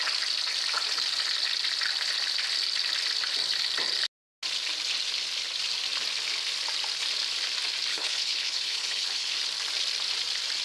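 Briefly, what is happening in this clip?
Pieces of fish deep-frying in hot oil in a wok: a steady, loud sizzle.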